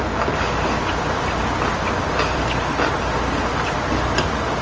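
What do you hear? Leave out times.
Chopsticks clicking against ceramic bowls and plates, a scattering of short sharp clicks at irregular intervals.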